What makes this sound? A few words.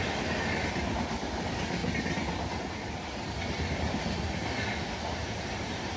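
train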